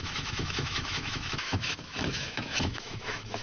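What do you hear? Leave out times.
Brush scrubbing and rubbing on the rubber floor mat and pedals of a truck cab, with many sharp clicks and knocks.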